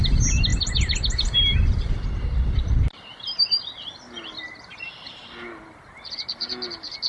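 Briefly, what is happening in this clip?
Marsh ambience: many birds singing, with overlapping chirps and trills throughout.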